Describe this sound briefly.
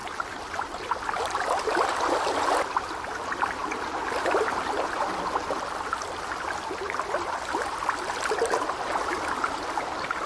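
Water trickling steadily in a shallow crab tank, full of fine crackling, with a couple of slightly louder stretches.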